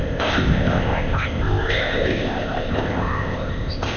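Badminton rackets hitting a shuttlecock in a rally: two sharp smacks about a second and a half apart, with people talking throughout.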